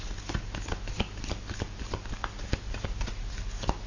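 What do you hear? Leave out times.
Hands shuffling a deck of oracle cards: a continuous run of quick, light card clicks and slaps, over a steady low electrical hum.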